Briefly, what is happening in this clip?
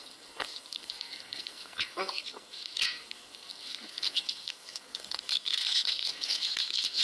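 Paper crinkling and tearing.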